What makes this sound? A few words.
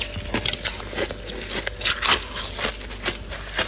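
freezer frost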